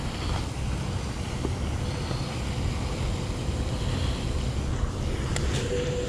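Wind rumbling on the microphone over a steady rushing haze of water from a pond fountain's spray, with a couple of light clicks about five and a half seconds in.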